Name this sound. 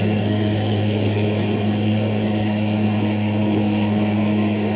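leaf blower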